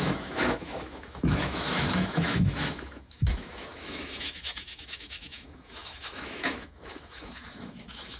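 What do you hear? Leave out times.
Paper towel rubbing and rustling on the steel of a drawknife blade as a gloved hand wipes glue residue off it. It comes in bursts.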